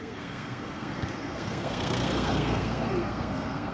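Street ambience: a vehicle's low engine rumble swells to a peak about halfway through and then eases, with voices in the background.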